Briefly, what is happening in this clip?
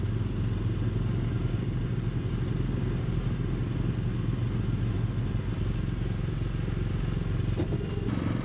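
John Deere Gator utility vehicle's engine running steadily while the mounted soil sampler is worked.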